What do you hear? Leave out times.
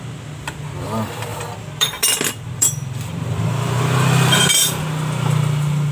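Metal tools clinking and clanking on the clutch-bell nut of a Yamaha Mio scooter's CVT.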